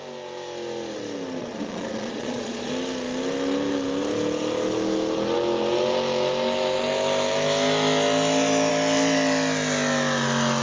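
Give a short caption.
V8 hot rod pulling tractor's engine running hard under load while dragging a weight-transfer sled.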